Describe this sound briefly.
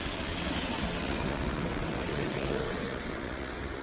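Jet noise from a Korean Air Airbus A380's four Engine Alliance GP7200 turbofans as the airliner passes low overhead on final approach.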